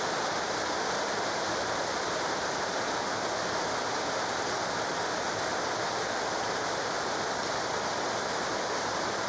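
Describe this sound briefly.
Very heavy rain pouring down, a loud steady hiss that does not let up.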